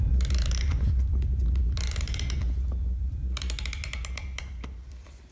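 A knob on the side of a cardboard ticket box being turned by hand, giving a ratcheting run of clicks in three bursts. A low hum underneath fades away near the end.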